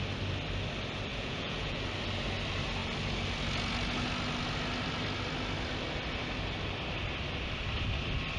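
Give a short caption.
Vintage farm tractor engines running as tractors drive past one after another, with others idling.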